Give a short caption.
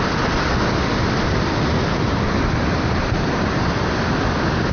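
Steady rush of ocean surf mixed with wind noise.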